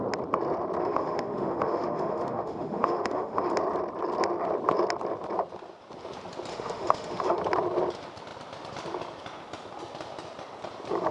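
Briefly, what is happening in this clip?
Footsteps crunching and rustling through dry leaf litter and twigs at a walking pace.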